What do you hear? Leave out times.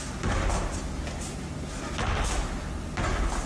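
Feet stamping and landing on a hard floor during a xingyi form: about seven sharp thuds at uneven intervals, some much louder than others, with brief swishes between them. A steady low hum runs underneath.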